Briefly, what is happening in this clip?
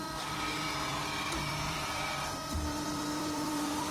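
Beaver TC-20 CNC lathe running with its carriage traversing the ways.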